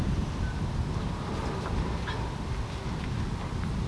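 Wind buffeting the microphone: a steady low rumble with no clear events on top.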